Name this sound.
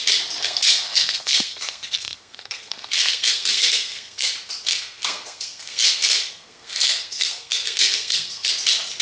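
puzzle cube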